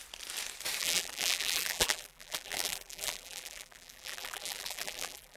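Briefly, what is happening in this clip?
Plastic bags of packaged clothing crinkling and rustling as they are handled and sorted through, unevenly, with a few sharp crackles.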